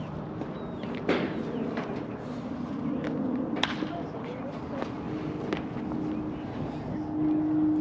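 Outdoor background of distant, indistinct voices, with a few sharp knocks spread through it and a steady low hum that gets louder near the end.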